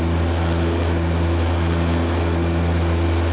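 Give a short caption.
De Havilland Canada DHC-6-300 Twin Otter's twin Pratt & Whitney PT6A turboprops and propellers in flight, heard inside the cabin as a loud, steady, deep drone.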